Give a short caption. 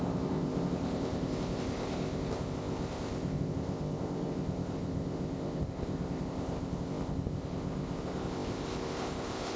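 Breaking surf and foamy wash in shallow water, a steady rush with the hiss swelling as each wave rolls in, while strong wind buffets the microphone with a low rumble.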